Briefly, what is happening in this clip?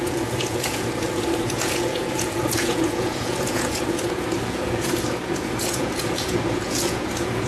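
Donut dough being kneaded by hands in disposable gloves: faint, irregular squishing and sticky clicks as the dough is pressed and folded on the worktop, over a steady low hum.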